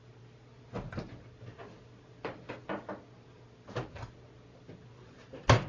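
Several light knocks and clunks as beaver pelts are loaded into an old electric dryer used as a fur drum. Just before the end comes the sharp clunk of the dryer door being shut, the loudest sound here.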